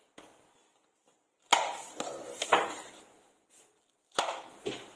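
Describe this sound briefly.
Kitchen knife cutting green chillies on a cutting board: a series of sharp knocks of the blade on the board at irregular intervals, some in quick pairs.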